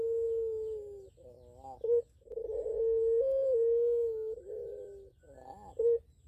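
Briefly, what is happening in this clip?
Puter pelung, a domestic Barbary dove kept for its long coo, cooing over and over.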